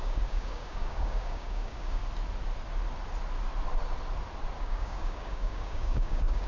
Trehörningsjö, bil - Distant car passing
A car is passing by far in the distant, maybe more than 5-6 km away. This recording is not so very good technically but wanted to include anyway because it makes a good example of that the car traffic is more or less always present even this far out in the woods. Recording made during soundwalk on World Listening Day, 18th july 2010.
Sweden